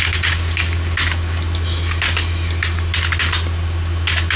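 Typing on a computer keyboard: irregular keystrokes in short runs, over a steady low hum.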